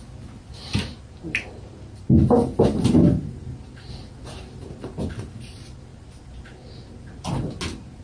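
Kittens playing and jumping, with a quick run of thumps and knocks against furniture and floor about one and a half to two and a half seconds in, and light scattered ticks around it.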